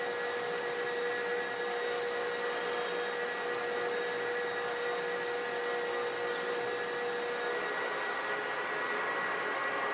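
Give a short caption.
Knuth Turnado manual metal lathe running under cut.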